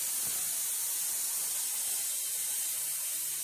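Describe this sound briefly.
Cut-off wheel grinding through a steel exhaust pipe to free the old muffler: a steady, high hissing whine.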